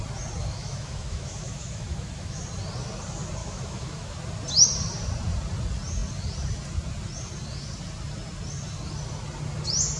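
Outdoor ambience of high, thin chirps repeating every half second or so, with two louder upward-sweeping chirps about four and a half seconds in and near the end, over a steady low rumble.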